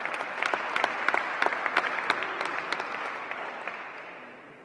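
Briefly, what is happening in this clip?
A small audience applauding.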